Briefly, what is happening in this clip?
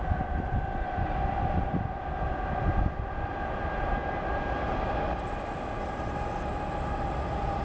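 An electric locomotive hauling a freight train of open wagons approaches and passes.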